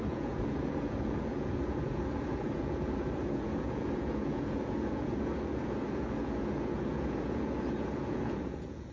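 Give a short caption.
2001 Bard 3-ton wall-mounted heat pump running steadily in heat mode, a low hum under a broad rush of fan and airflow noise.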